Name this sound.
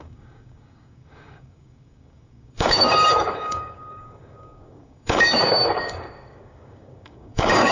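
pistol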